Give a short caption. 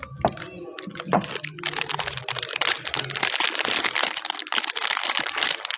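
A Palmolive Naturals soap bar's wrapper crinkling as it is pulled open by hand.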